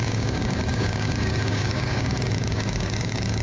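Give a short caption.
Racing kart engine running at a steady pitch, heard up close from the kart itself.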